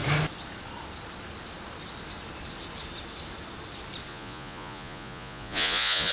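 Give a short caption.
Dry palm-leaf strips rustling and scraping against each other and the woven mat as they are handled and worked. It comes in repeated scratchy bursts.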